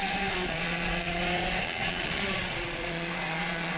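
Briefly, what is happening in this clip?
Shifter kart's two-stroke engine running hard on a lap, heard from on board. Its pitch climbs and falls back again and again as the gears are run up and down through the corners.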